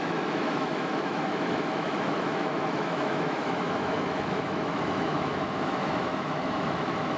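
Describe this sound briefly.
Dryer blowers of a Ceccato Aries rollover car wash running, a loud steady rush of air.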